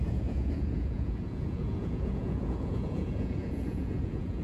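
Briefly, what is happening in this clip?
A long mixed freight train's cars rolling past at close range: steady rumble and rattle of steel wheels on the rails, with clickety-clack over the rail joints, swelling and easing a little as the cars go by.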